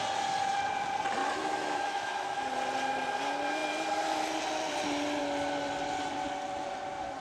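Two fast electric RC racing boats, a 50" Expresscraft Thunderbolt and a 60" Expresscraft MTI Cat, running at speed: their motors give two steady high whines at different pitches, the lower one wavering as the boats turn and throttle, over a hiss of spray and wind.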